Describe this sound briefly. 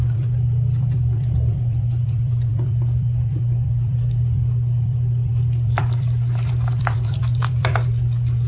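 Two guinea pigs chewing and snipping feathery tong ho (garland chrysanthemum) greens.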